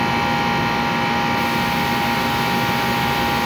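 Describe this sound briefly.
Air conditioner's compressor and fan motor running steadily with an even hum during refrigerant charging.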